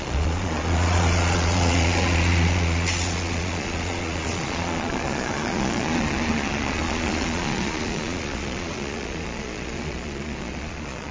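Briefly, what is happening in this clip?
Diesel engine of an intercity coach bus running as the bus manoeuvres.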